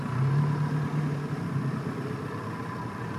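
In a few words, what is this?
outboard motor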